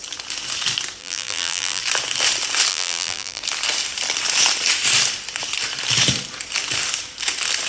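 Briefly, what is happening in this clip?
Thin plastic crinkling and rustling irregularly as strips of small sealed bags of diamond-painting drills are handled and laid out.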